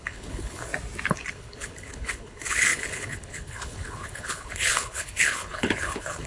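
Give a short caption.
Pomeranian chewing and licking its lips, making small wet smacking and clicking mouth sounds as its tongue works dry pancake crumbs out of its mouth.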